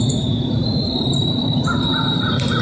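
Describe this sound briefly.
Crickets chirping steadily in a high, continuous pulsing chorus.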